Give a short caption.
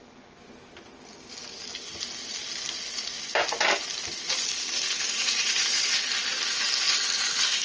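Thin slices of pork sizzling in hot vegetable oil in a nonstick frying pan.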